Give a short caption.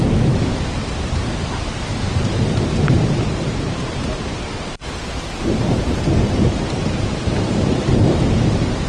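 Waterfall pouring into a plunge pool.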